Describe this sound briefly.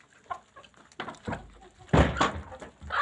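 Domestic chickens, hens and roosters, clucking as a flock.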